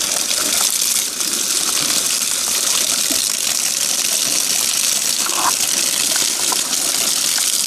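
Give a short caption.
Steady stream of tap water gushing and splashing onto leafy greens in a bamboo basket as they are rinsed and turned by hand.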